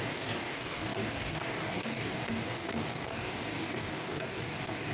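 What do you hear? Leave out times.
Steady rush of a small river's flowing water.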